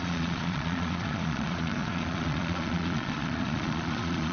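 Kubota combine harvester's diesel engine running steadily close by, an even low rumble.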